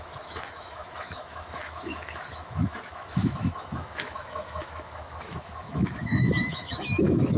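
Small birds chirping now and then, with a short steady whistled note about six and a half seconds in, over irregular low thumps that get loudest near the end.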